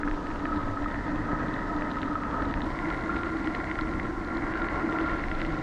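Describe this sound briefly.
Skis running fast through fresh powder on a downhill run, with wind rushing over the camera microphone in a steady roar. A few faint tones drift slowly in pitch through the rush.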